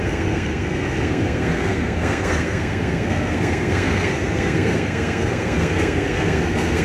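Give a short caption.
R46 subway car running along the track, heard from inside the car: a steady rumble of wheels on rails with no break.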